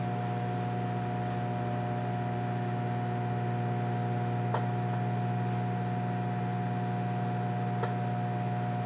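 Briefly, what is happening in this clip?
Frigidaire FFCM1134LS countertop microwave running on a cooking cycle: a steady, even hum with a constant tone over it. A few faint ticks and two brief hisses come through.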